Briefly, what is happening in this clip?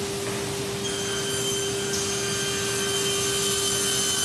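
Griggio two-blade sliding table panel saw running with a steady hum alongside its dust extractor.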